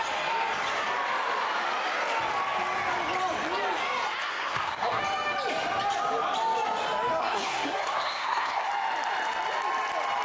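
Basketball game sound in a gym: crowd chatter and shouts over a steady din, with short squeaks of sneakers on the hardwood court and the ball bouncing.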